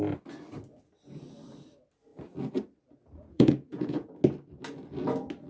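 Heavy Acmera AV receiver being shifted and turned on a floor by hand, its metal case knocking and scraping, with its power cord being picked up. The sharpest knocks fall in the second half.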